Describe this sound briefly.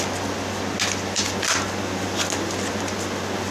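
Tarot deck being shuffled by hand: a dozen or so crisp, irregularly spaced card clicks and snaps, over a faint steady low hum.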